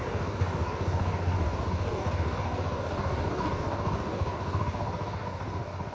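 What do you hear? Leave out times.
VST Shakti 130 DI power tiller's single-cylinder diesel engine running steadily under load while its rotary tiller works the soil.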